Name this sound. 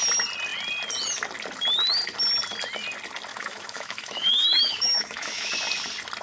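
bird bathing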